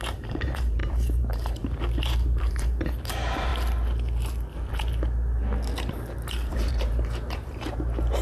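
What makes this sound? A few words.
chewing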